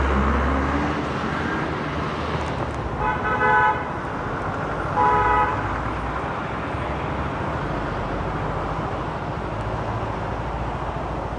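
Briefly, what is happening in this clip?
Road traffic noise around a motorcycle in city traffic.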